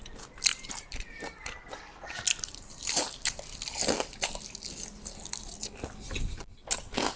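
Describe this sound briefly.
Close-miked biting and chewing of a piece of deep-fried battered food, a dense run of sharp crunches.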